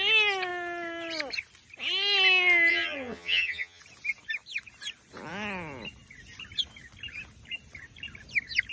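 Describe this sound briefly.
A cat meowing: four drawn-out meows that rise and fall in pitch, one of them sliding down, with small birds chirping in the background. Later comes a fast run of sharp scratching and tearing clicks from a cat clawing and biting at a cardboard box.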